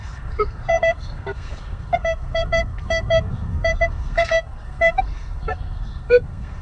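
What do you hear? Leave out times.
Minelab Equinox 900 metal detector sounding many short, choppy beeps as the coil sweeps, mostly at one mid pitch with a few lower tones, often in quick runs of three or four. These are target signals that the detectorist reads as lots of foil in the ground.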